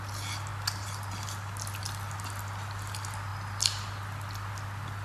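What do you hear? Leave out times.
Eating with the fingers: fingers squishing and mixing rice with fish curry on a plate, and soft chewing and mouth smacks, heard as scattered small clicks. A steady low hum runs underneath throughout.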